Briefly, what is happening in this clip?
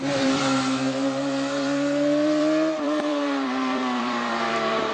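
A BMW four-cylinder superbike racing uphill at full throttle, its engine revving up and dropping back through gear changes and braking into bends, so the pitch climbs and falls again and again.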